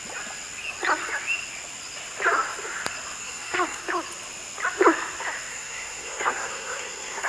三角崙, 魚池鄉五城村 - Frogs sound
Ecological pool, In the pool, Frogs chirping, Bird sounds, Firefly habitat area
Zoom H2n MS+XY
Puli Township, 華龍巷164號, 19 April 2016, 19:01